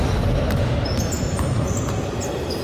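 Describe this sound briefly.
Basketballs bouncing on a sports-hall floor with repeated short, high-pitched squeaks of basketball shoes, all echoing in a large hall.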